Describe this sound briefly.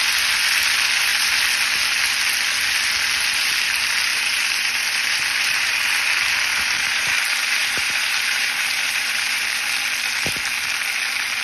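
Butter sizzling as it melts in a hot pot.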